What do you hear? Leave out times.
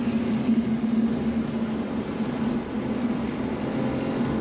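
BMW F80 M3's twin-turbo straight-six heard from inside the car under hard acceleration on track.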